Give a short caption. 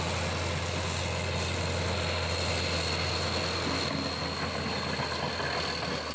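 Caterpillar D6D bulldozer's six-cylinder diesel engine running under load as it works dirt, a steady low drone.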